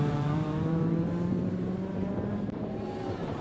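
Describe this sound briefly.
Rally cars' engines revving hard through tarmac corners in several separate passes, the pitch climbing and dropping with each gear change.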